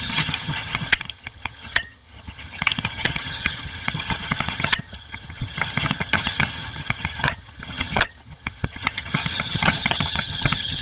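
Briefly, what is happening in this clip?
Mountain bike running fast down a stony dirt trail: a steady clatter of sharp knocks and clicks from the tyres, chain and frame over stones and roots, with several harder cracks and two brief quieter moments.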